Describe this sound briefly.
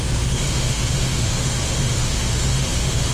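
Shrimp deep-frying in an electric deep fryer: the hot oil sizzles steadily, over a constant low hum.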